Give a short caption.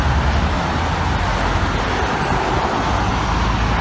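Highway traffic with heavy diesel dump trucks and cars passing.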